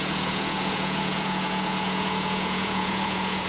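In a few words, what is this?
jigsaw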